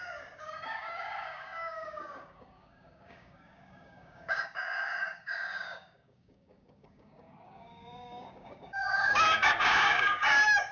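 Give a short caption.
Rooster crowing again and again.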